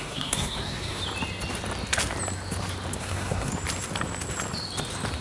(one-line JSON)
{"title": "Morasko nature reserve, forest path - firm walk", "date": "2013-07-05 17:32:00", "description": "it wasn't possible to record while standing still due to swarms of mosquitoes and other bugs. so forest ambience recorded while working fast and swinging arms to distract the creatures.", "latitude": "52.48", "longitude": "16.90", "altitude": "135", "timezone": "Europe/Warsaw"}